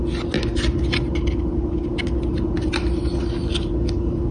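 A stack of Panini Diamond Kings baseball cards handled by hand as the top card is moved to the back: a sharp card snap about half a second in, then light clicks and the rustle of card edges sliding over one another.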